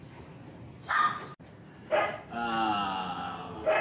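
A dog barking twice, about a second apart, then giving a long, drawn-out whine.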